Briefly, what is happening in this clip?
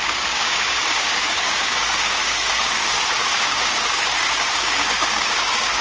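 Small waterfall and stream, water rushing steadily over rocks.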